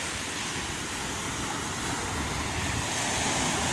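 Small waves breaking and washing up a sandy beach: a steady hiss of surf, with some wind rumble on the microphone.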